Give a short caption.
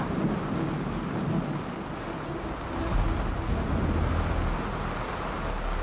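Rain pouring down in a thunderstorm at sea, a dense steady hiss, with low rumbles of thunder swelling and easing underneath.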